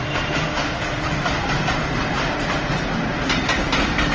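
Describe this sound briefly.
Indian Railways intercity express passenger coaches rolling past.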